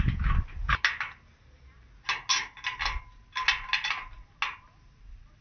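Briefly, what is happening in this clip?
Galvanized steel clamp bracket scraping and clicking against a square steel rail as it is fitted by hand, in short bursts.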